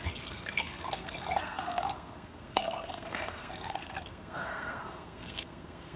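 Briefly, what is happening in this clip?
Liquid poured from a bottle into a wine glass, gurgling and splashing as the glass fills, in two pours with a short break between them, with a few light clicks.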